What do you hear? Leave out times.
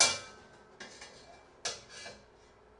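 Kitchen clatter of metal tongs, an enamelled cast iron Dutch oven and wooden cutting boards being knocked together while a baked loaf is lifted out of the pot.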